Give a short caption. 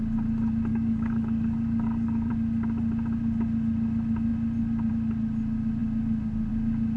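Neon race car's four-cylinder engine idling steadily at an even, unchanging pitch while the car sits stationary, heard from inside the stripped, caged cabin.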